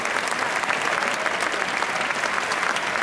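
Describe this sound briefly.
Crowd of spectators applauding steadily, many hands clapping at once.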